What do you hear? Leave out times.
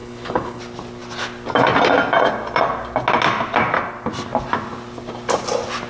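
Metal clinks, knocks and scrapes as a billet aluminium radius rod plate is worked by hand onto the rear radius rod studs and bolt ends of a Can-Am Maverick X3 to line it up. Irregular clusters of sharp taps come and go throughout.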